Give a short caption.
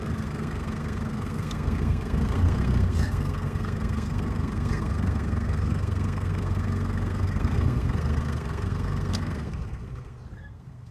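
Car engine idling steadily, with a few sharp clicks over it.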